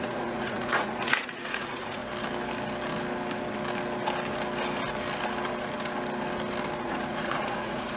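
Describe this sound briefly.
Electric vertical slow juicer running steadily with a constant motor hum, its auger crushing carrot, apple and other fruit pieces.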